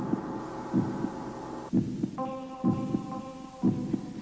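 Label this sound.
heartbeat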